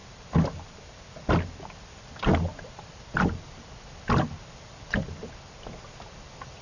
Stabulankiai., Lithuania, in the boat